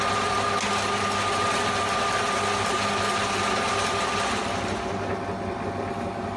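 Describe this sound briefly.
Old Hahn & Kolb metal lathe running with a steady mechanical whine over a hiss.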